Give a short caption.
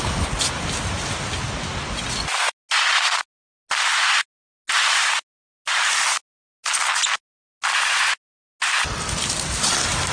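Breath blowing into a smouldering dry-grass tinder bundle to bring a bow-drill ember to flame, heard as a steady rushing noise.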